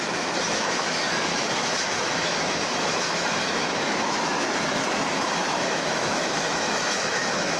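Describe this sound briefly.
Union Pacific freight train rolling past at close range.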